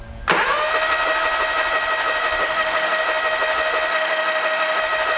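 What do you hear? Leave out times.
Kohler KT17 twin-cylinder engine turned over by its electric starter.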